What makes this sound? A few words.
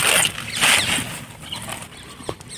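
leaves rustling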